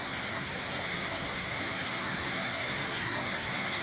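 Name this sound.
creek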